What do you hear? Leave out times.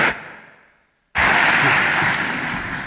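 Audience applauding.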